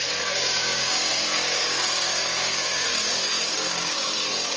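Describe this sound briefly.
Cordless drill spinning the screw of a scissor jack to lift a heavy touring motorcycle.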